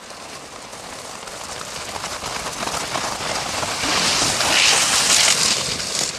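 Dog sled and skier gliding close past on packed snow: the runners and skis scrape and hiss over the snow, building to a peak about four and a half seconds in and then fading away.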